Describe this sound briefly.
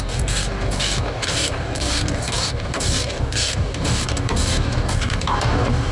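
Hand socket ratchet clicking in quick runs as dashboard bolts are backed out.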